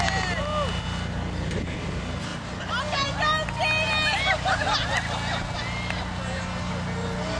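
Riding lawnmower engine running steadily, with people shouting and laughing over it; the voices are loudest for a couple of seconds around the middle.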